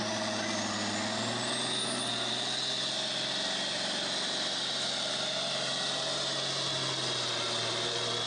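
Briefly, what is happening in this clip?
Farmall 560 pro field pulling tractor's diesel engine running hard under load while hauling a weight-transfer sled.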